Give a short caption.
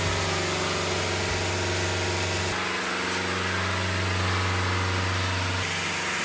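Diesel engine of a fire hydrant pump set running steadily at speed during its test run, having started automatically when the system pressure was dropped.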